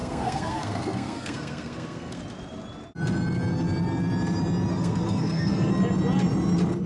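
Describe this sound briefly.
Nissan Leaf NISMO RC's electric motor and single-speed drive whining, rising steeply in pitch as the car launches from a standstill.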